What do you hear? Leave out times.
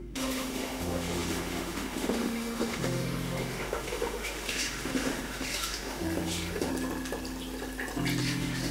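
Almond milk poured through a plastic funnel into a glass bottle: a steady pouring splash with many small splashes and gurgles.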